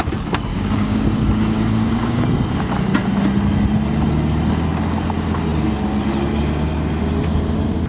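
Jackal 2 armoured vehicle's diesel engine pulling away across gravel, building about half a second in and then running steadily under load. Shortly before the end the engine gives way to gusty wind rumble on the microphone.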